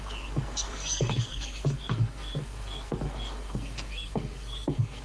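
A rowboat knocking and splashing at a river landing: a string of irregular low knocks, about two a second, with water sounds, while birds chirp above it.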